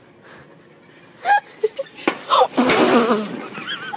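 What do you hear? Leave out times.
A woman tumbling headfirst into a wire cage of rubber playground balls.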